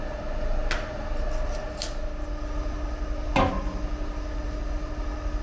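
A mortar test cylinder set down on a stainless-steel platform scale: one sharp knock with a brief metallic ring, after a couple of light clicks. A faint steady hum runs underneath.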